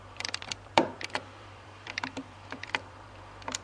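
Irregular light clicks and taps of hands handling wiring, connectors and the aluminium evaporator inside a fridge's freezer compartment, with the sharpest click about a second in.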